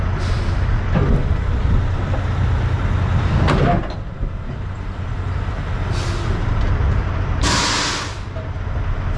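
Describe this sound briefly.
Semi-truck's diesel engine idling steadily beside its trailer.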